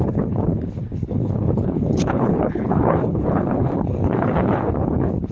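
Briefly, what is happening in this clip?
Wind buffeting the phone's microphone: a loud, gusting low rumble throughout, with a few short clicks.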